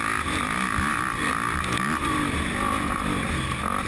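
Sport quad (ATV) engine racing on a dirt track, its pitch rising and falling several times as the throttle is opened and shut and gears change.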